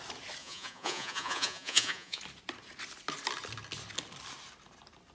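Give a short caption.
Irregular knocks, taps and clatter of hard objects being handled.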